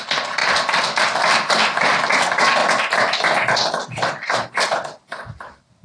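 Applause from a small audience, thinning to a few scattered claps and stopping about five and a half seconds in.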